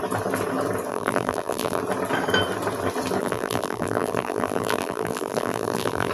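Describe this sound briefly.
Pot of meat boiling hard on the hob: a steady bubbling hiss.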